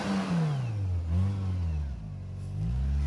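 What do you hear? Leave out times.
Suzuki Samurai's engine revving hard as it crawls through a muddy rut, with tyre and mud noise while the revs are high.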